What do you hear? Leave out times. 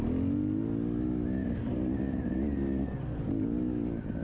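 Sherco 300 SEF dirt bike's single-cylinder four-stroke engine, heard from on the bike, revving up and backing off again and again as it is ridden along a trail.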